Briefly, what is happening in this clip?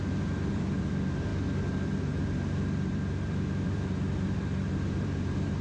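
Ikarus C42 microlight's engine and propeller droning steadily in flight, heard from inside the cockpit with the rush of air around the cabin. A thin, steady high tone sits above the drone.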